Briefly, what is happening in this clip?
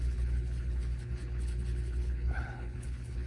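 Soft scratching of a paintbrush working oil paint on a linen panel, over a steady low hum.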